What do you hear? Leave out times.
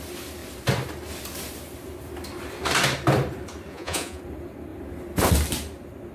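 Handling noises on a wooden workbench.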